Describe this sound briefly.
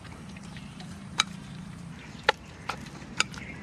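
Boiled potato and tomato being mashed and squeezed by hand in a bowl.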